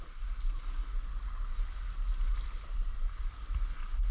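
Stand-up paddleboard paddling on calm sea: light water sloshing and lapping as the paddle dips, over a steady low wind rumble on the microphone.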